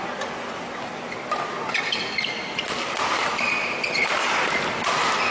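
Badminton rally: rackets striking the shuttlecock with sharp clicks in an irregular exchange, starting about one and a half seconds in, with short high squeaks of shoes on the court.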